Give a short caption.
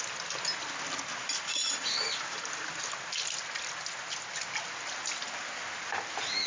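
Tap water running steadily into a mug at a kitchen sink as it is rinsed. Several sharp clinks and knocks from the mug being handled.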